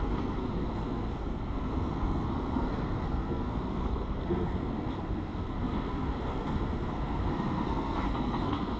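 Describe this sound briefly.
Canadian National freight train rolling through a grade crossing with a steady low rumble.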